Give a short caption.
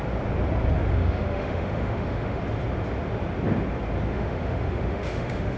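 Steady low rumble of a Toshiba rope-type elevator in motion.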